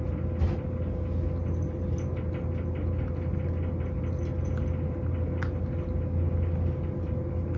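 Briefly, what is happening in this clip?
A cat chewing dry kibble from a ceramic bowl: irregular small crunches and clicks over a steady low hum.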